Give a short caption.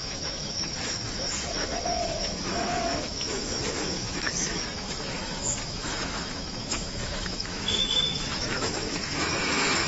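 Woodland ambience: a steady high insect drone.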